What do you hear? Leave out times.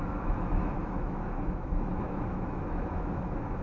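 Road noise inside a moving car's cabin: a steady low rumble of tyres and engine.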